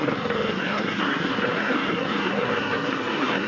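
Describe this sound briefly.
Sikorsky CH-53K King Stallion heavy-lift helicopter in flight.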